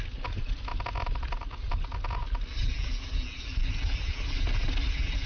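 Mountain bike running fast on a dirt trail, with a steady low rumble of wind and tyres. About a second in, the DT Swiss 350 ratchet rear hub buzzes as a rapid run of clicks for about a second and a half while the rider coasts.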